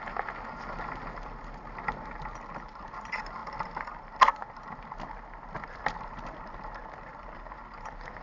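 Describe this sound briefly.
Mountain bike rolling fast over a rough dirt and gravel trail: steady tyre and rattling noise, with frequent sharp clacks as the bike hits bumps and stones.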